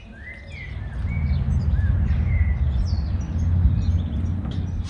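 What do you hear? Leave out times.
Small birds chirping.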